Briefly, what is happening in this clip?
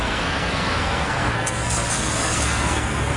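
City street traffic.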